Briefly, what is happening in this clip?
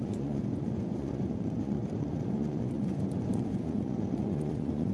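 Cabin noise of an Airbus A350 on its takeoff roll: the Rolls-Royce Trent XWB engines running at takeoff thrust together with the wheels rumbling on a wet runway, a steady, deep rumble.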